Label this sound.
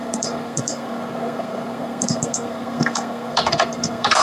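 computer keyboard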